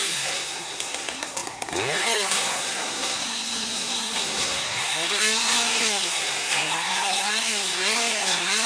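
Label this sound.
chainsaw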